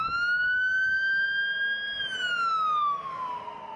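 Fire engine siren wailing: the pitch swoops up quickly, holds, then slides slowly back down. The siren grows quieter toward the end as the Pierce pumper goes past.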